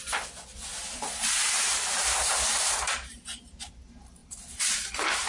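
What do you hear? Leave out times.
Large sheet of sketchbook paper rustling as it is lifted, flexed and folded back, in two long stretches of rustling with a short pause between them.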